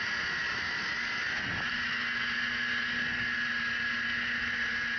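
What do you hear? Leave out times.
Snowmobile running steadily under way, heard on board, with engine and track noise and a constant high whine.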